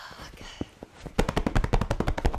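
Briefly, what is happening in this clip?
Hands rubbing and rustling on a blanket.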